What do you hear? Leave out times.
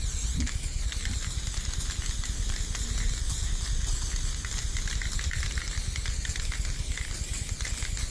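Aerosol spray paint can spraying.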